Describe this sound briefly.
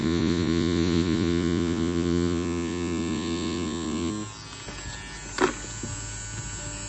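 Tattoo machine running with a steady electric hum as the cartridge needle draws a line on practice fake skin.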